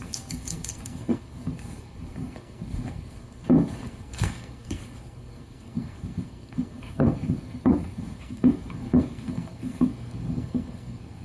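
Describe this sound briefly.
Husky puppy gnawing a large chew bone on a hardwood floor: scattered sharp knocks and clicks as teeth and bone strike the wood.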